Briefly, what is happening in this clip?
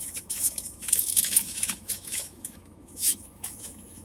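Crinkling and rustling of plastic packaging and cards being handled, in irregular spurts of short crackles, as a trading card is taken out of its wrapper.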